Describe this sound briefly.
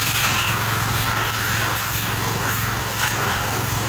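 Gas-engine pressure washer running steadily, its small engine humming under the hiss of the water jet spraying an ATV's wheels and suspension.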